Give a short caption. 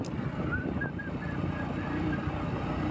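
Motorcycle riding along at speed: the engine running steadily under a loud rumble of wind on the handlebar-mounted microphone.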